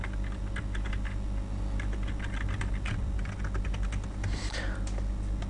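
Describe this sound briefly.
Typing on a computer keyboard.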